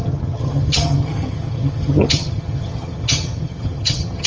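BIC disposable lighter flicked five times, each a sharp click of the steel striker wheel grinding on the flint, throwing sparks and lighting the flame.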